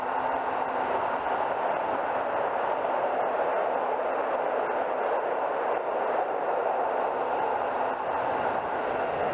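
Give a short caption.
Keisei 3500-series electric commuter train running at speed, heard from inside the car: a steady rumble and hiss of wheels on rail.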